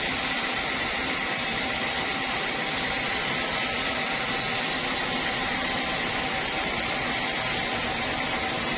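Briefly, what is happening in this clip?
Band sawmill running and cutting lengthwise through a teak beam: a steady noisy whir with a steady high whine over it.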